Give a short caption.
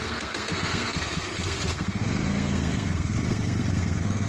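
A motorcycle's electric starter cranks in about half a dozen short, fast-ticking attempts. The engine catches briefly and dies, is cranked again.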